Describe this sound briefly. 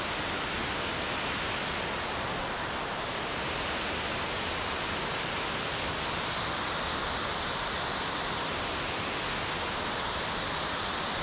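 Buttermilk Falls' water cascading down the rock: a steady, unbroken rush.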